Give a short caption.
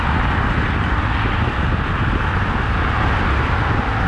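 BMW motorcycle riding at freeway speed: a steady rush of wind and road noise with the engine underneath.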